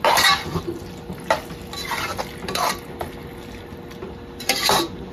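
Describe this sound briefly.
Metal spoon stirring and scraping squash and tomatoes in an aluminium pot: a handful of separate scrapes and clinks.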